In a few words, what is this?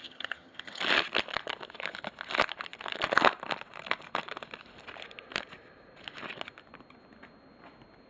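foil wrapper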